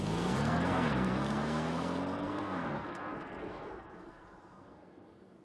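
Porsche Panamera E-Hybrid accelerating away, its engine note rising in pitch, dipping briefly about half a second in, then rising again until about two and a half seconds in. The engine and tyre noise then fade as the car draws away.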